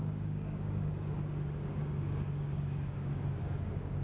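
Steady engine drone: a low hum of several steady tones with a rushing noise over it, unchanging throughout.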